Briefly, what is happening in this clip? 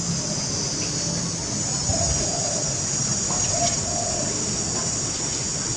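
Steady high-pitched insect chorus.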